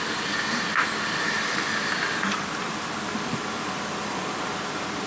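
A draw on an e-cigarette: for about two and a half seconds a faint, thin, high wavering whistle of air pulled through the atomizer, with one short click about half a second in. After that only a low, steady hiss.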